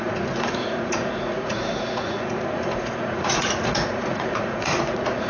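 Small metal clicks and clatters of a screwdriver and screws against a computer's sheet-metal chassis and hard-drive caddy: a few sharp ticks scattered through, over a faint steady hum.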